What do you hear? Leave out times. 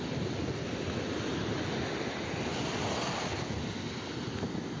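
Ocean waves breaking and foamy surf washing over the sand at the water's edge, a steady rushing noise that swells and eases, with wind buffeting the microphone.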